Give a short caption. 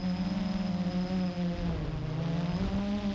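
Blade 350 QX2 quadcopter's four brushless motors and propellers whirring close up, heard from the camera on the drone itself. The pitch keeps rising and falling with throttle, dipping several times, over a thin high whine that stays steady.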